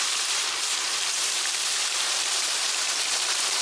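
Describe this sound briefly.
Marinated chicken pieces deep-frying in hot oil in a kadai.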